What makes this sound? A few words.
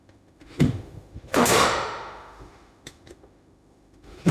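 nail gun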